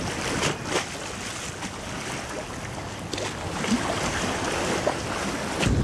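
Wind buffeting the microphone over a noisy waterfront background, with a few faint clicks. The low rumble gets louder near the end.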